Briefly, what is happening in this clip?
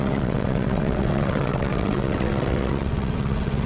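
Echo chainsaw revved up and cutting into a tree limb in two runs.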